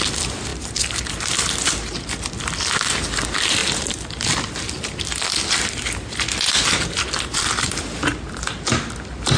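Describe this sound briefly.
Slime, partly studded with foam beads, squished and pressed by hand in a glass dish.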